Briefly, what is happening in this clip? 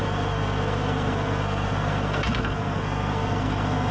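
Excavator diesel engine running steadily while its hydraulics lift the swing motor out on a chain.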